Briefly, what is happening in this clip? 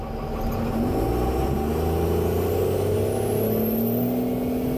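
Dodge Ram's 24-valve Cummins turbo-diesel heard from inside the cab while driving.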